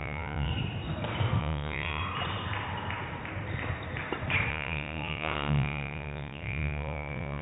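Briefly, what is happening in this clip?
Badminton rally on an indoor court: the shuttlecock is struck by rackets, and shoes squeak and patter on the court floor.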